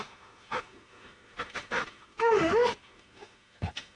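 German shepherd dog whining: a short pitched whine at the start, then a louder, longer whine about two and a half seconds in whose pitch dips and rises again.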